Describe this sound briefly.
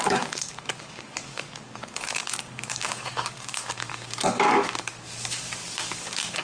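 Foil candy-powder packets crinkling as they are handled, and one is cut open with scissors: irregular crackling with a few louder bursts.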